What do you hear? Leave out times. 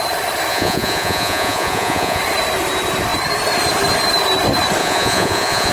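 Chainsaw running at high revs as it cuts into the top of a spruce trunk. It comes in suddenly and holds as a steady high whine that wavers slightly in pitch.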